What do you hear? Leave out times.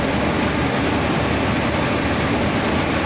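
Houfek Buldog 5 RC wide-belt sanding machine running: a steady, loud mechanical hum and rush with a few faint steady tones, unchanging throughout.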